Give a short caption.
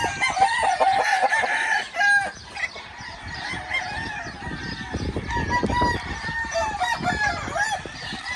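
Roosters crowing several times.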